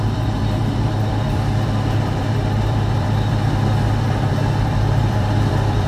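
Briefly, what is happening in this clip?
John Deere 3650 tractor's diesel engine running steadily, heard from inside its open cab, as a deep drone. The engine noise of a New Holland CX820 combine harvester blends in and grows slightly louder as the combine nears.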